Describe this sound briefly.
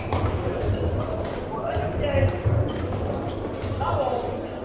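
Badminton rally.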